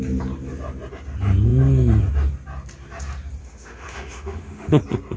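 A German Shepherd panting close by. About two seconds in, a low drawn-out moan rises and falls in pitch, the loudest sound here, and a short sharp sound comes near the end.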